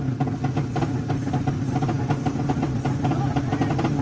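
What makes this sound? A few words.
motorcycle engine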